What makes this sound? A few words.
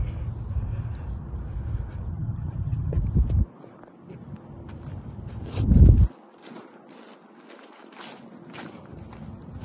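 footsteps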